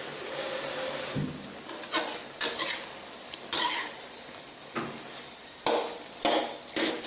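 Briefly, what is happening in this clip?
Frog meat stir-frying in a wok.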